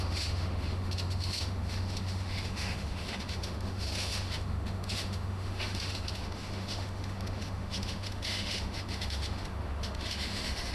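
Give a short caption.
Pencil scratching lightly around the edge of a paper template onto polyurethane foam, in short irregular strokes, over a low steady hum.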